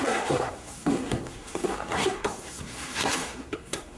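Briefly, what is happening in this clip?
Cardboard packaging being handled: a paper sleeve slid off a box, the box set down on a wooden table and its lid and flaps opened, giving irregular scrapes, rustles and a few sharp knocks.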